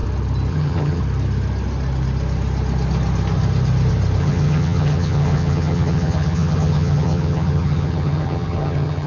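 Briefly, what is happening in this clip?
Miniature ride train running along its track, its locomotive's engine throbbing low and steadily.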